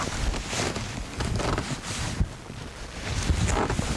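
Wind buffeting the microphone in gusts, a heavy low rumble that eases briefly mid-way, with a few short clicks.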